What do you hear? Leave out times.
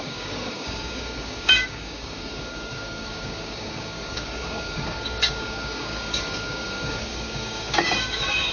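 Forge-shop machinery running steadily with a thin, high whine, broken by sharp metallic clinks that ring briefly as steel tongs and bars knock against the hot shackle blank and its steel tooling.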